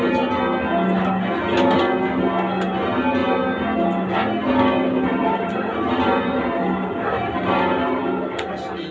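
Church bells change ringing from the ringing room below the bells, struck one after another in a fast, even, unbroken round. The sound fades away abruptly at the very end.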